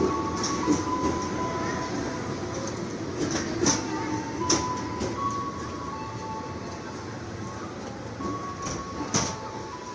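Trains standing alongside a station platform: a steady rumble with thin high humming tones that shift in pitch, and a few sharp clicks about three and a half and four and a half seconds in and again near the end.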